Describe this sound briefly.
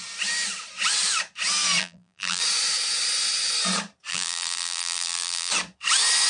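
Handheld power screwdriver driving screws into the subwoofer's metal amplifier back panel during reassembly, in short repeated bursts.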